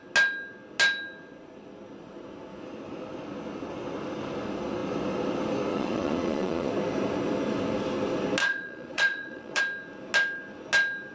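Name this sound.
blacksmith hammer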